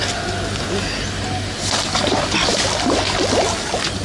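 A burst of splashing and slapping starting about two seconds in, as a large striped catfish is dropped back into the lake and thrashes at the water's edge.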